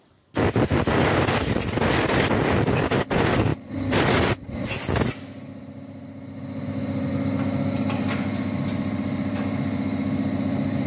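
Several bursts of loud rushing hiss, like air being blown, over about five seconds. Then a machine starts and runs steadily with a constant high whine.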